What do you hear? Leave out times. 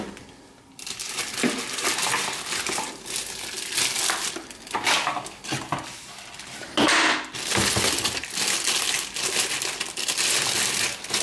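Thin plastic protective bag crinkling and rustling as it is handled and pulled off a vacuum sealer.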